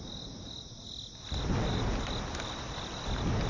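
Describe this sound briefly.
Crickets chirping in a steady, high, pulsing chorus, over a low rushing noise that swells several times.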